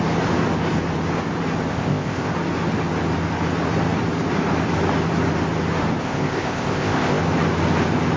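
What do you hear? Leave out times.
Tour boat under way: its engine runs with a steady low hum while the wake's churning water and wind on the microphone make a constant rushing noise.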